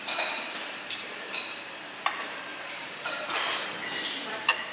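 Metal utensils clinking against dishes at a meal: about six short, ringing clinks at irregular intervals.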